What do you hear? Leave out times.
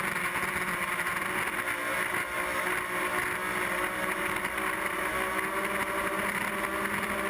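Offshore racing powerboat engines running flat out, a steady engine drone over a heavy rush of wind and water spray.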